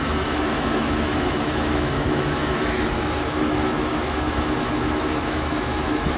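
Electric hair clipper running with a steady hum as it cuts short hair on the side of a head.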